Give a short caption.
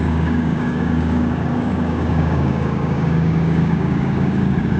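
A train at the station giving a steady low engine hum.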